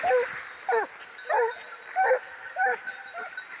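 Hunting hound baying on a wild boar's trail during the rapproché, working the scent line toward the boar. It gives a run of six loud bays, roughly one every half second, each dropping in pitch.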